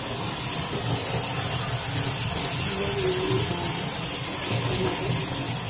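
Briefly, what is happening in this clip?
Flour-dredged fish fillets deep-frying in hot oil: a steady, even sizzle.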